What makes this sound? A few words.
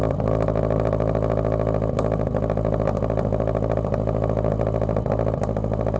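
car engine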